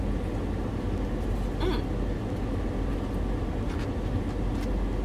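Car air conditioning blowing steadily inside the cabin of a parked car, with a brief soft mouth sound about one and a half seconds in as a burger is chewed.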